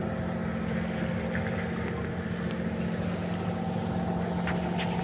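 Steady low hum of a boat engine running, holding one even pitch throughout.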